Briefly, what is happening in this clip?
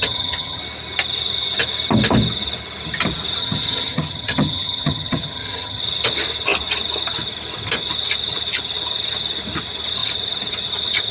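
Crickets trilling steadily at night.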